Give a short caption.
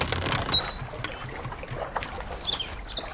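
Birds chirping: short high calls and a few gliding whistles.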